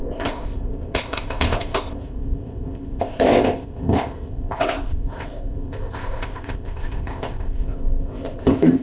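Irregular clicks, knocks and short rustling clatters of things being handled in a kitchen, the loudest about three and a half seconds in and another pair near the end.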